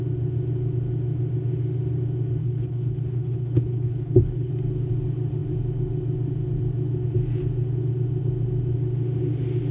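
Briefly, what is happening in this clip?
Steady low electrical hum.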